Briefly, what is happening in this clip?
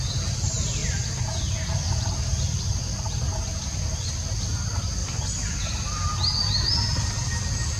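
Forest ambience: a steady low rumble under a steady high-pitched insect drone, with scattered short bird chirps.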